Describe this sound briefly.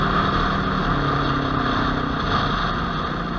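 Off-road motorcycle engine running steadily under way on a dirt trail.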